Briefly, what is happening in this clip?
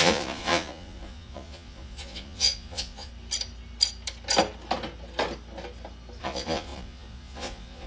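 Irregular clicks and knocks from a Cosori Pro air fryer's basket being pulled out and handled.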